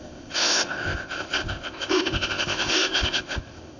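A man weeping into a desk microphone: a sharp gasping breath about half a second in, then a run of broken, choked sobs with short catches of voice.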